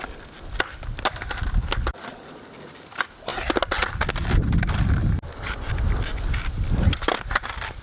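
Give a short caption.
Skateboard wheels rumbling over rough asphalt, broken by repeated sharp clacks of the board's tail popping and the deck slapping down on the ground during kickflip attempts.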